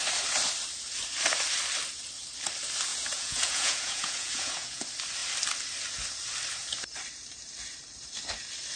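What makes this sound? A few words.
rice plants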